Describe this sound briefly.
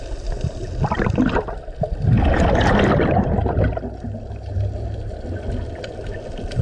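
A scuba diver breathing through a regulator underwater.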